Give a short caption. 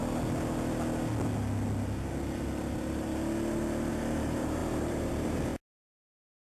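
ATV engine running loud and very close while being ridden, its pitch rising and falling with the throttle.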